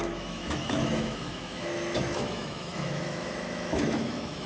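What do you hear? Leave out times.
Hydraulic briquetting press for metal chips running as its ram comes down on the chips: a steady hydraulic drone with sustained tones that shift now and then. Several sharp metallic clicks and knocks fall through it.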